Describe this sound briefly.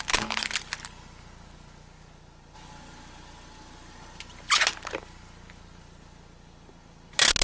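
A car tyre rolling over plastic toys and crushing them.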